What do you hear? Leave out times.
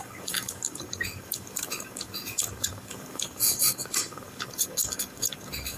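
Orange kitten suckling on its littermate's belly.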